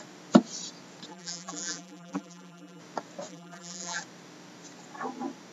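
Plastic shrink wrap being peeled and crinkled off a cardboard trading card box, in short scattered rustles, with a sharp tap about half a second in as the box is handled.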